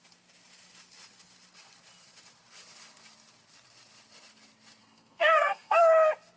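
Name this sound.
dog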